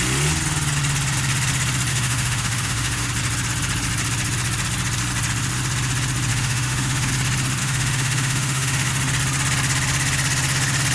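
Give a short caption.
Amphibious microlight trike's engine being started: a few sharp clicks.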